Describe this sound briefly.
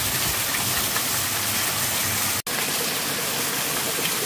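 Small waterfall in a mountain stream pouring over mossy rocks into a pool: a steady rush of falling and splashing water.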